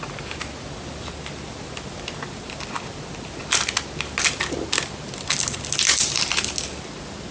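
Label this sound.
packaging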